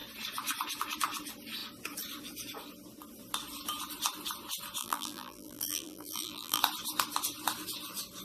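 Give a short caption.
A spoon stirring quickly in a small ceramic bowl, scraping against its sides as melted white chocolate coating is mixed with pink food colouring: a run of quick scratchy strokes.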